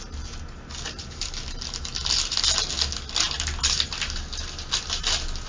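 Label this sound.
foil wrapper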